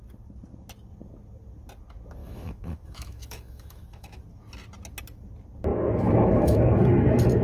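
Thin metal engine-oil dipstick being slid back down its tube, with faint scrapes and small clicks. About five and a half seconds in, a loud, steady rushing rumble starts abruptly and drowns it out.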